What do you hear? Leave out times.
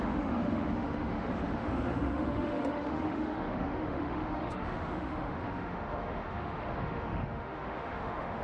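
Helicopter flying overhead, its rotor and engine a steady drone.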